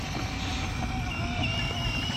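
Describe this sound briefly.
Small electric motor of a child's plush animal ride-on toy whining steadily as it rolls across asphalt, over a low rumble.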